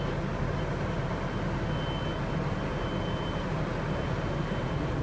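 Merlo Roto 38.16 rotating telehandler's diesel engine running steadily under hydraulic load as it works the fly jib winch and swings the suspended load, with a high beeping tone coming on and off several times.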